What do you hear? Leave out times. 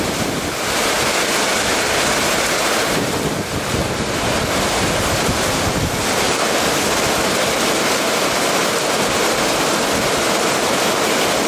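Torrential rain pouring down: a loud, steady hiss of heavy downpour.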